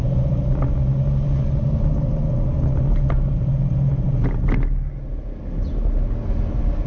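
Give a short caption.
Jeep Renegade driving on a dirt road, with a steady rumble of engine and tyres. A few sharp knocks are heard.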